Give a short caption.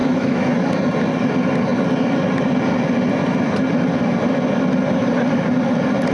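Oil burner running steadily, its flame blasting out of a pipe into a burning VCR, with a few sharp cracks from the burning VCR.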